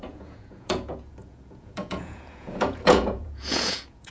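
Shed antlers knocking on a wooden table and against each other as they are handled: a few hard knocks, the loudest about three seconds in, then a short scrape.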